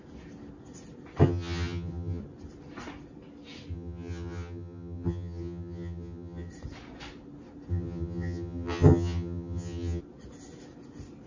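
Wooden rolling pin rolling out stiff, chilled pie dough on a floured wooden board: soft rubbing and scraping strokes, broken by three sharp wooden knocks about four seconds apart.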